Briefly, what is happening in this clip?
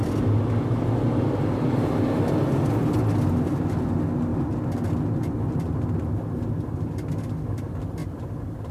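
Cab interior noise of a 2009 Fiat Doblo cargo van on the move.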